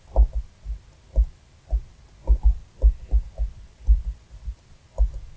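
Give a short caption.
Stylus writing figures on a tablet.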